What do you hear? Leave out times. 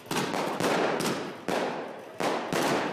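Aerial firework shells bursting overhead in quick, irregular succession: more than a dozen sharp bangs, each fading away in a short echoing tail.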